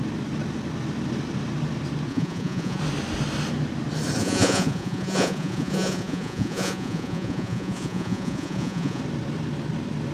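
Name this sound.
noodle slurping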